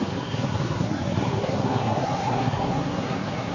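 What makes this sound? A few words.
vehicle engine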